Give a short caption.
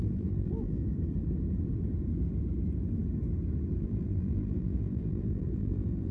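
Steady low rumble of an airliner's jet engines and wheels heard from inside the cabin as the plane moves along the ground, with a faint steady whine above it.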